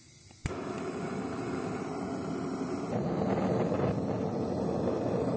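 Handheld butane gas torch lit with a single click just under a second in, then its flame burning with a steady hiss.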